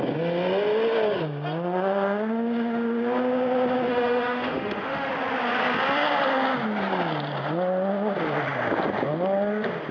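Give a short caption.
A Ford Fiesta R2 rally car's naturally aspirated 1.6-litre four-cylinder engine is driven hard on gravel. It revs high and falls back again and again as the car is worked through the gears and lifts off for corners.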